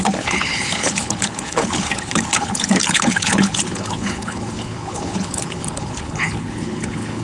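A channel catfish being handled and unhooked by hand: a quick run of clicks and knocks with a brief squeak through the first half, then steady low background noise with a short hiss near the end.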